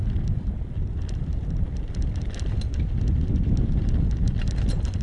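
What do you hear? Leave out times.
E-bike rolling over a dirt trail on Schwalbe Marathon Plus road tyres: wind buffets the microphone with a heavy low rumble, over scattered clicks and rattles from the bike and the ground.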